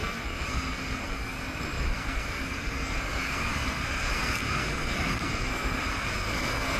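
Jet ski running steadily across choppy water: an even engine drone with a faint constant hum and rushing water.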